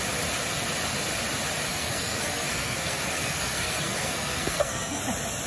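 Steady rushing of a waterfall and river water.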